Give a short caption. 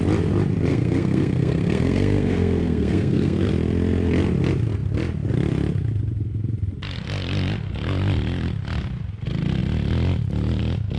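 Off-road dirt bike engines revving up and down under load, the pitch rising and falling.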